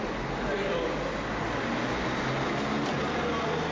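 Glass landing doors of an Otis traction lift sliding shut, worked by a door operator set below the doors, with a steady low mechanical hum under distant background voices.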